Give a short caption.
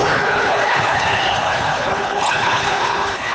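Indoor volleyball play: players shouting and calling to each other throughout, with sharp slaps of the ball being hit and bouncing.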